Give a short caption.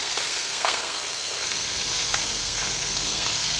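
Food sizzling steadily as it fries in oil in a frying pan on a portable gas stove, with a few knocks and scrapes of a spatula against the pan.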